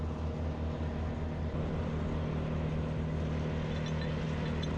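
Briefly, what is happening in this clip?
Chainsaw cutting through an oak trunk at full throttle.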